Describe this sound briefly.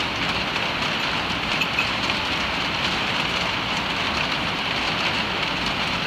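Steady hiss of rain on a metal roof, with a few sharp clicks from saddle tack being handled and fastened.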